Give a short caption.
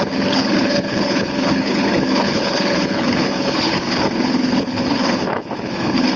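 Small boat's outboard motor running steadily while towing a dinghy, with wind buffeting the microphone and water rushing past.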